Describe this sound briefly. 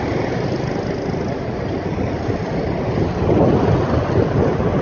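Wind buffeting a camera microphone held out of a moving car's window, with the car's road noise underneath; the rushing rises and falls in gusts.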